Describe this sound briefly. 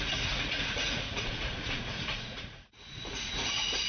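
Intercity passenger train running along the track, heard at an open carriage window: a steady rumble and rush with wheels clattering over the rail joints.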